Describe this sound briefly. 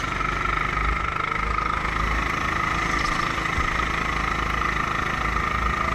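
Onboard sound of a 270cc rental kart's single-cylinder four-stroke engine running hard around the track, its pitch rising and falling as it accelerates and lifts off for corners, with a heavy low rumble of wind and vibration on the kart-mounted camera.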